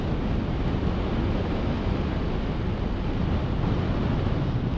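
Steady wind rush on the camera's microphone from a motorcycle riding at highway speed, about 80 km/h.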